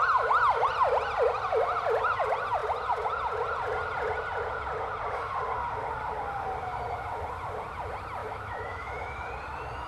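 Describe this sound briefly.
Police escort sirens wailing, several at once, their slow rising and falling tones overlapping.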